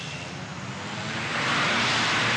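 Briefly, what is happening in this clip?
Jet aircraft engines.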